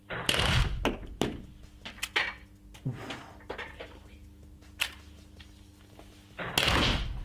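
Umarex HDR 68, a 12 g CO2-powered .68-calibre home-defence revolver, fired twice: once about half a second in and again near the end. Each shot is a sharp pop with an echo off the indoor range walls, and a few lighter clicks fall between the shots.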